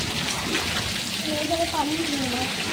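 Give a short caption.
Steady rain falling on standing floodwater, with faint voices in the background.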